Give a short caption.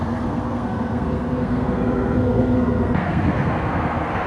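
Road traffic.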